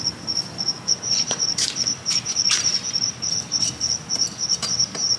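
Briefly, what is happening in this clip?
Crickets chirping: a faint, continuous high-pitched trill.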